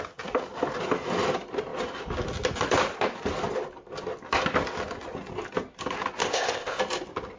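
Clear plastic blister tray and plastic bag crinkling and crackling as they are handled, with irregular sharp clicks and rustles.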